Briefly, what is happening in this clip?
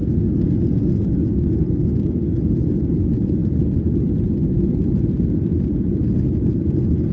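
Steady low rumble inside the cabin of a Boeing 737 airliner during takeoff and climb-out: jet engines at climb power and rushing air, with no change in level.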